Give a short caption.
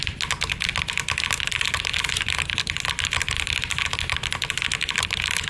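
Continuous fast typing on a Bear65 Alice-layout mechanical keyboard with Purple Cow switches on a polycarbonate plate, with the PCB cuts taped over and the case force-broken.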